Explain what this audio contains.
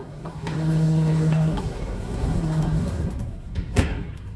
Sound effects > Other mechanisms, engines, machines
Sound of elevator doors closing. Not sure what manufacturer of elevator it was. Recorded via Zoom H1n.